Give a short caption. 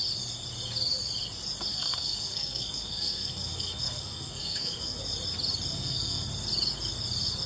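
Insects chirring steadily in a high, pulsing trill over a low background hum, with a couple of faint clicks.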